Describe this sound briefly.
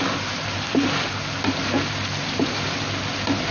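Long beans and tempeh sizzling in an aluminium wok while a wooden spatula stirs them, with irregular scrapes and taps of the spatula against the pan over a steady frying hiss.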